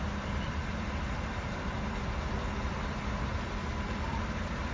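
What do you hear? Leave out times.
Police SUV engine idling with a steady low rumble.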